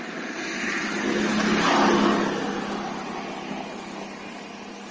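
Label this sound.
engine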